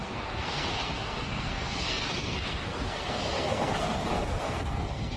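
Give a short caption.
Outdoor road traffic: a steady rumble that swells and eases several times as vehicles pass through the intersection.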